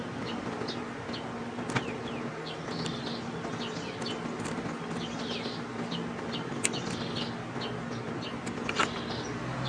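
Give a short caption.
Outdoor ambience: short high chirps repeating throughout over a steady low hum, with three sharp clicks of a screwdriver on the terminal screws of an old garden-tractor ignition switch.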